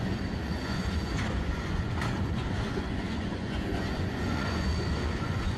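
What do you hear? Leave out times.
Freight train cars rolling past at close range in a steady loud rumble, with high-pitched wheel squeals that come and go several times and scattered clacks from the wheels.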